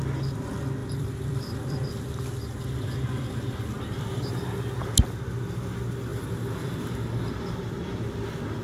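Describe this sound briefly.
Canal boat's engine running steadily under way, with water washing along the hull.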